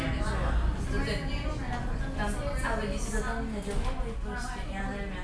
Praha, Petřín funicular
compete ride downwards
Prague-Prague, Czech Republic, June 2011